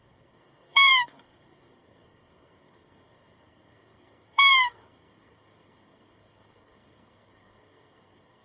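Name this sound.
deer call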